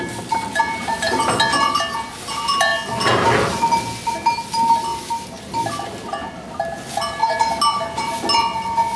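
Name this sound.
sheep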